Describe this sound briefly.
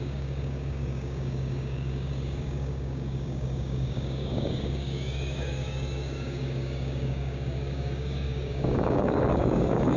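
Wind buffeting the microphone over a steady low hum.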